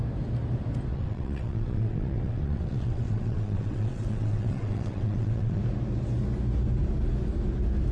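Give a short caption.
Steady low rumble and hum of a cable car gondola travelling along its cable, heard from inside the cabin.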